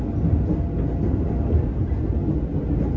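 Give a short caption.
KRL electric commuter train running on the rails: a steady rumble with scattered clicks, and a couple of brief faint squealing tones from the wheels.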